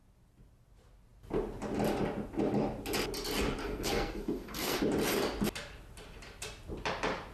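Rustling and scraping of a car's floor carpet and sound-deadening padding being pulled back and held by hand, in irregular strokes for about four seconds, then a few fainter ones.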